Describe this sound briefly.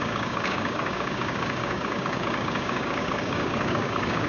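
Heavy truck's diesel engine idling.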